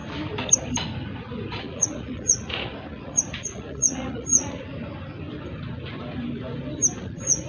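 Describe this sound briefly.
Mantenan songbird calling a rapid, irregular string of short, very high chirps, each sweeping downward, often in quick pairs or triplets, mixed with sharp clicks.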